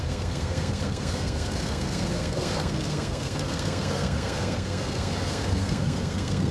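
Heavy rain hissing on a moving car, over the steady drone of its engine and tyres, heard from inside the cabin.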